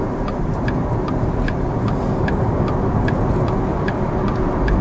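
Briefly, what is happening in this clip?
Porsche Taycan Turbo S, an electric car, driving on a wet road: a steady low rumble of tyres and road noise, with no engine sound.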